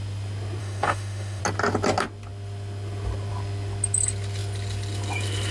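A quick run of sharp metallic clicks and clatters, the loudest about two seconds in, from metal parts and leads being handled on a workbench. A steady low electrical hum runs underneath.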